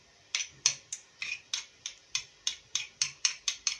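Metal spoon scraping and tapping crushed garlic off a metal garlic press: a quick run of light clicks, about four a second.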